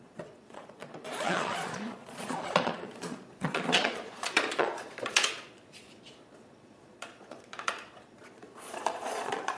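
Handling of a hard-shell carry-on suitcase and the plastic hard cover of a sewing machine: a rasping, rustling stretch, then several sharp plastic knocks and clicks as the case is opened and the cover lifted off, and a rubbing scrape near the end.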